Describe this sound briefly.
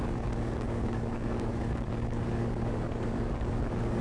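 Scooter engine running at a steady pace while riding, a constant drone that holds its pitch, with wind rushing over the microphone.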